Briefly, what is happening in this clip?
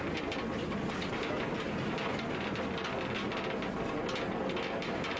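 A small mine train running along its rails through a rock tunnel: a steady rumble and clatter of wheels, with many small clicks.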